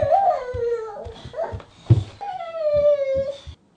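A toddler's wordless voice: two long, wavering calls, the second sliding slightly down in pitch, over soft thumps of her hands and feet on carpeted stairs as she climbs.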